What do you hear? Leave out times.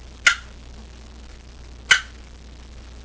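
Turkey clucking.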